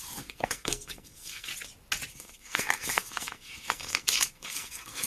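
Clear plastic packaging rustling and crinkling as it is handled, with light, irregular clicks of thin metal cutting dies.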